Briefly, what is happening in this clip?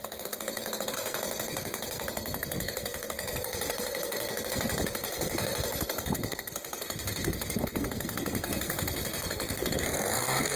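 Small engine of a handheld power tool running at a low, uneven idle.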